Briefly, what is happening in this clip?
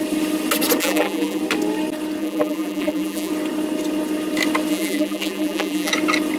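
A few short bursts of a cordless drill driving screws into wooden floorboards, with knocks and clatter of the boards being handled, over a steady low hum.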